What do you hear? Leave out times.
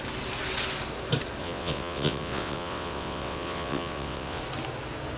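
Sandwich-counter work over a steady low kitchen hum: scattered sharp clicks and knocks, and a few brief rustling swishes.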